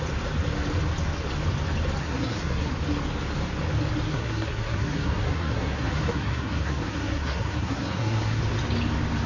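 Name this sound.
dog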